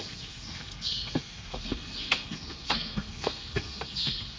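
Footsteps of two people walking on a street, shoes clicking irregularly several times a second, with birds chirping in the background.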